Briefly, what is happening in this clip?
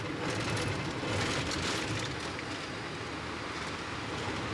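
Engine and road noise heard from inside a moving car, loud and steady, with the engine note shifting in pitch a few times.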